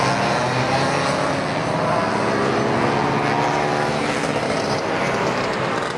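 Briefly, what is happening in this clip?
Racing scooter engines revving up and down as the scooters brake, corner and accelerate past, several engines overlapping with rising and falling pitch.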